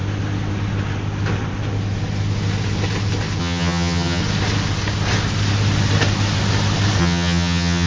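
Sailboat's inboard engine running at a steady low hum, with water rushing and splashing along the hull and wind noise over it.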